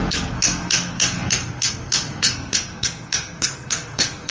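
A farrier's small hammer tapping a metal tool against a horse's hoof, light metallic strikes about three a second at an even pace, as the hoof is cleaned and prepared for a new shoe.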